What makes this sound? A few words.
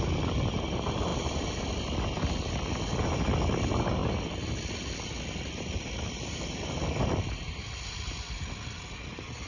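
zip line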